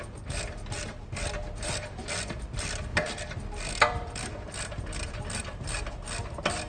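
Socket ratchet wrench clicking in quick, even strokes, about three a second, as it backs out a large strut-to-spindle bolt to free the front air strut. A few sharper metallic clinks ring briefly about two and a half and three and a half seconds in.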